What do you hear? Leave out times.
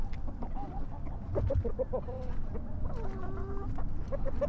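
Laying hens clucking around an egg mobile.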